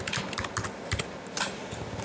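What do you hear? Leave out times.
Typing on a computer keyboard: irregular runs of key clicks with short pauses, as a few short words are typed into a web form.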